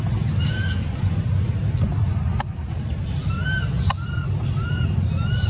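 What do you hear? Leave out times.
Baby macaque giving short rising-and-falling squeaking calls.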